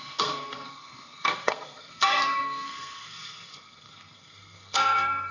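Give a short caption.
A metal spatula scraping and knocking against a metal wok while stir-frying leafy greens and mushrooms.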